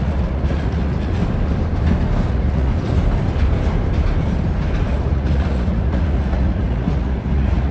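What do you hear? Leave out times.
Freight train wagons rolling past: a continuous low rumble with the clatter of wheels on the rails and scattered metallic knocks between the wagons.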